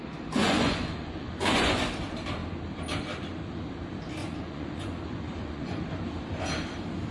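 Two loud metal clanks about a second apart from the coupled autorack cars, each ringing briefly, over a steady low rumble, with a few lighter knocks later.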